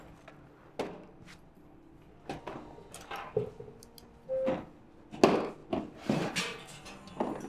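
Two people packing up their things: a bag and jacket rustling, and objects and a plastic tub knocking and clattering as they are picked up and set down, in a string of separate sounds with the loudest rustle about five and a half seconds in.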